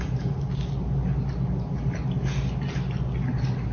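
Two people chewing mouthfuls of barbacoa tacos: faint, irregular wet chewing and small clicks over a steady low hum.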